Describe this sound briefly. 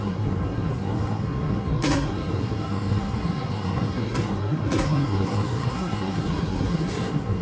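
Steel tank of water boiling and steaming steadily with a low rumble, cedar strips soaking in it to soften for bending into magewappa. Five short sharp clicks and knocks break in.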